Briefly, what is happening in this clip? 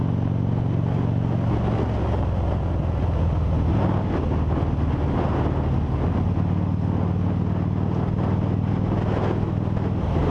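Harley-Davidson V-Rod Muscle's 1250 cc liquid-cooled V-twin running at cruising speed, with wind noise on a helmet-mounted camera. The engine note steps to a new pitch a few times as the throttle changes.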